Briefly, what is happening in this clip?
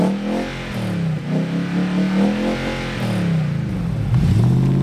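Nissan Y62 Patrol's 5.6-litre V8 through an AVO cat-back exhaust, revved again and again in short blips that rise and fall in pitch.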